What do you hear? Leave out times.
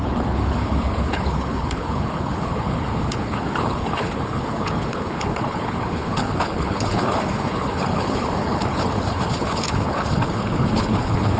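Wind rushing and buffeting over a handlebar-mounted camera on a moving bicycle, with small rattles and clicks from the bike and the mount.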